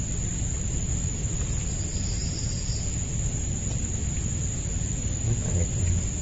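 Insects droning steadily at a high pitch, with a constant low rumble underneath.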